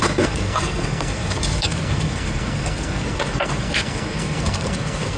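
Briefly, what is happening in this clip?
Light scattered knocks and clicks of a PVC drain tee being handled and pushed into a banded rubber pipe coupling, over a low steady hum.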